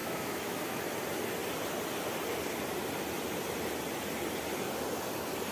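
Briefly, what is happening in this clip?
Fast, muddy river water rushing over rocks, a steady, unchanging rush of water.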